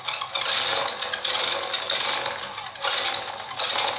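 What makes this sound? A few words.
RC car motor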